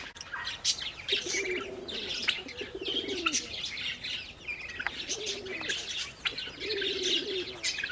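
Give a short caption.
Birds chirping busily and continuously in rapid high notes.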